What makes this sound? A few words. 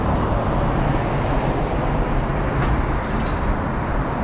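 road noise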